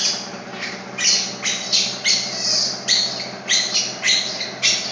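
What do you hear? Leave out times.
Baby monkey crying.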